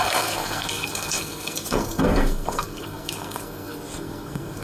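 Chicken broth poured from a saucepan into a steel soup pot of thin flour-and-water base, a steady splashing pour that slowly tapers off. A dull knock comes about two seconds in.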